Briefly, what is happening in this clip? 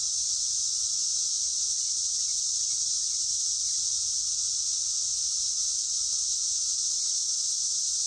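Chorus of Brood V 17-year periodical cicadas: a loud, steady, high-pitched drone without a break, with a fainter lower steady tone underneath.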